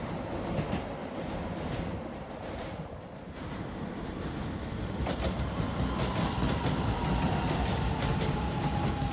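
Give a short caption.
Electric commuter trains running through a station: steady rail rumble with wheel clatter.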